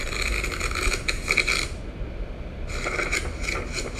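Paper pages of a book being riffled: a rustling run of pages for about two seconds, then a second, shorter run starting about three seconds in.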